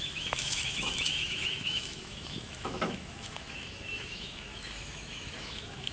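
Cats chewing rice and fish off the ground, with a few small clicks. A bird twitters rapidly behind them for the first two seconds and again briefly about three seconds in.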